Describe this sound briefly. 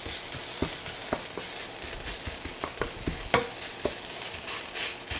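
Shallots, garlic and red curry paste sizzling in hot oil in a stainless steel wok on high heat, stirred with a wooden spoon: a steady sizzling hiss with frequent clicks and scrapes of the spoon against the wok.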